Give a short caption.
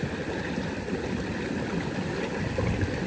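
Small stream flowing and trickling steadily.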